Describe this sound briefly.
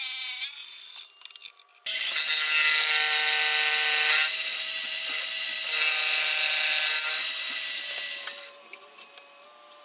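Milling machine's indexable face mill cutting metal blocks: a high-pitched ringing whine that dips and recovers in pitch.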